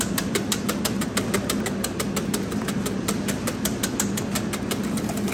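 Wire whisk beating eggs fast in a stainless steel bowl, its wires clicking against the metal about six or seven times a second, whipping the yolks and whites to a froth; the strokes thin out near the end. A steady low hum runs underneath.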